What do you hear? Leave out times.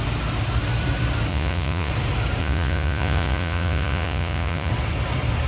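Steady low rumble of motor vehicles moving slowly, with escort motorcycles running close by.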